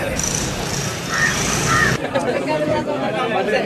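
Background chatter of a crowd's voices, with a low steady noise underneath that drops away about two seconds in.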